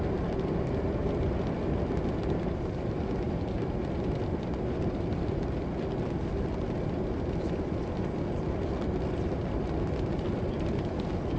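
Steady low background rumble of a classroom ambience recording, with faint scattered ticks.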